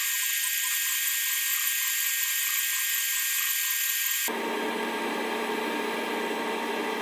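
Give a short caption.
Laser cutter running while it cuts a stencil, a steady mechanical noise with steady tones whose character changes abruptly several times.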